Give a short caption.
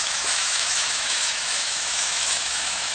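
Food frying in oil in a hot pan.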